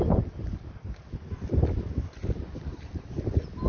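Wind buffeting the microphone in uneven gusts, a rough low rumble that swells and drops irregularly.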